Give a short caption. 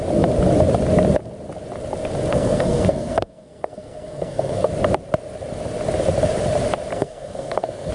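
Thunderstorm: long rolling rumbles of thunder that swell and fade, over a steady hiss of rain and wind on the microphone. The sound cuts out abruptly a few times.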